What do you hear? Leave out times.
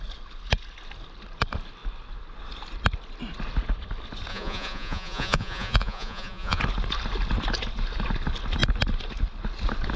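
Seawater splashing and rushing around a board ridden through breaking surf, heard from a camera right at the water, with many sharp ticks of drops and spray hitting it over a steady low rumble.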